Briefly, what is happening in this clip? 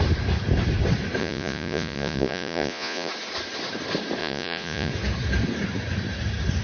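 Loaded freight train of covered hopper cars rolling past close by: a continuous rumble of steel wheels on rail with the clickety-clack of wheels crossing rail joints.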